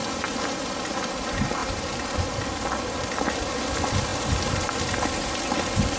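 Outdoor wind buffeting the camera microphone: irregular low thumps under a faint, even crackling hiss, with a few light clicks.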